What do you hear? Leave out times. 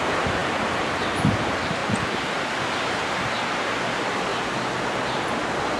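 Steady outdoor ambient hiss, an even wash of background noise.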